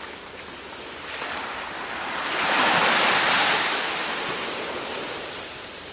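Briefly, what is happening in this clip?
Small waves breaking and washing up over wet sand at the water's edge.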